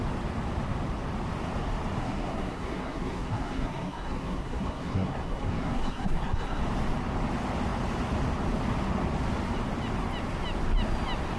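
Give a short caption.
Surf washing ashore with wind on the microphone.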